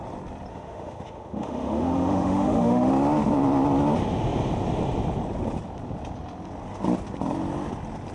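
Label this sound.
motorcycle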